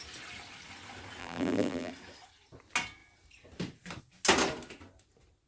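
Water running in a kitchen for about two and a half seconds, then a few sharp knocks of kitchen items being handled, the loudest near the end.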